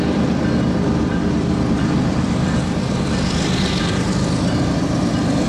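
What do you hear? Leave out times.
CSX diesel locomotives working hard under load, hauling a long loaded coal train upgrade. The engine drone is loud and steady throughout.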